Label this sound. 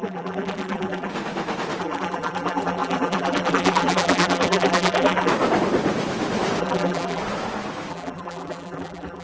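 steam train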